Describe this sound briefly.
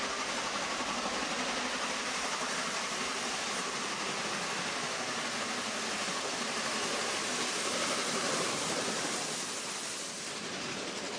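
LNER A1 Pacific steam locomotive 60163 Tornado, a three-cylinder 4-6-2, accelerating hard with a heavy train.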